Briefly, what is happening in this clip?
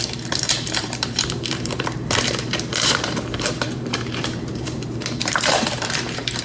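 A 2022 Bowman baseball card pack's foil wrapper being torn open and peeled apart by hand: a run of irregular crinkles and crackles.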